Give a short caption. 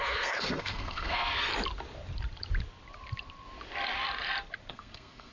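Reeling a fish in from a kayak: a conventional fishing reel cranked in short spells, with water sloshing against the hull.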